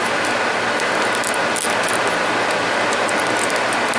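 Scattered faint clicks and taps of fingers handling a small plastic action figure while pulling a bit of plastic off it, a couple of them louder a little under two seconds in, over a steady background hiss.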